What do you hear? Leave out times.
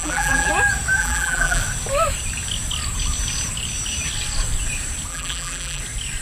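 Small birds chirping, with short whistled notes and repeated high peeps, over a steady high-pitched hum and a low rumble.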